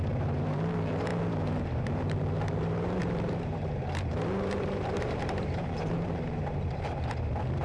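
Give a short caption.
Class 3 Early Ford Bronco race truck's engine running hard, its pitch repeatedly rising and falling as it revs, with many sharp knocks and rattles.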